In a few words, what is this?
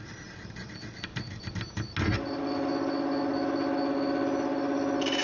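bandsaw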